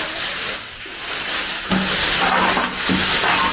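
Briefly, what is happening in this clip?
Thin black plastic bag rustling and crinkling as it is untied and handled over a metal basin.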